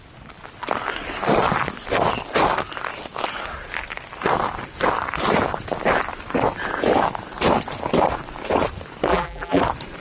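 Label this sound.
footsteps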